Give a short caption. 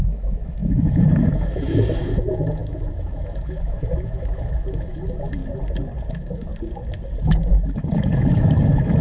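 Underwater ambience: a steady low rumble of water.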